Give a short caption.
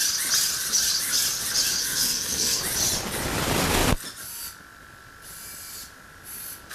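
Hobby servos of a homemade six-legged walking robot whining steadily as the legs step.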